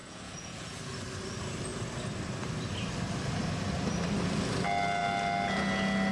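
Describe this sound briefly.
Cars and motorbikes running through a railway level crossing.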